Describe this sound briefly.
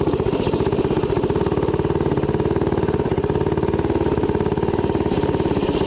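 Minibike engine running at a steady, nearly constant speed while the bike is ridden, loud and close.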